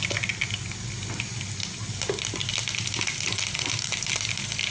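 Mustard seeds sizzling and crackling in hot coconut oil in a frying pan, the sharp pops coming thicker from about two seconds in as the seeds start to splutter, the sign the oil is hot enough for tempering. The sound cuts off suddenly at the end.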